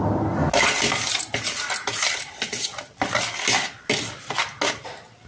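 Metal spoon stirring a yogurt and spice mixture in a bowl, with repeated irregular clinks and scrapes against the bowl.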